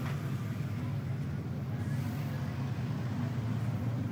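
Large cargo truck driving past close by, its engine running with a steady low rumble amid road traffic.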